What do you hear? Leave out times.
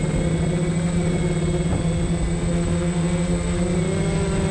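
DJI Phantom quadcopter hovering and drifting, its motors and propellers making a steady buzzing hum with a thin high whine above it, heard close up from the camera on the drone.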